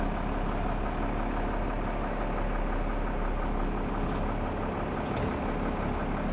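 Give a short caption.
Front-load garbage truck's diesel engine running steadily, a continuous low drone with a few faint clicks over it.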